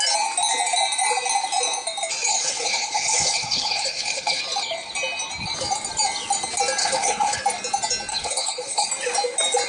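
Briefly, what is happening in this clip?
Many small bells on a grazing flock of goats clanking continuously and irregularly as the animals move.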